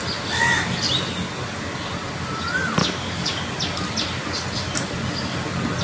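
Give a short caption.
Small birds chirping now and then over a steady background hiss.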